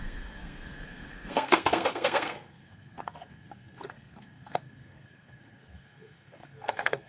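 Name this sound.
toy car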